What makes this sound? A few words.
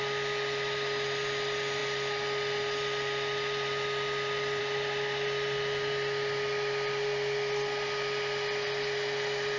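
CNC router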